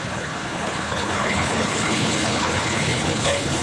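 Large tour coach bus driving past on a road: engine and tyre noise, growing slowly louder.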